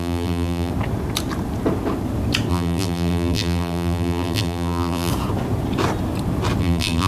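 Close-miked chewing of crunchy food, a mouthful of green mango and cucumber salad with fried dried snakeskin gourami, with scattered sharp crunches.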